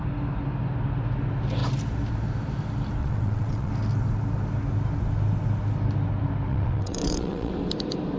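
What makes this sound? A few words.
engine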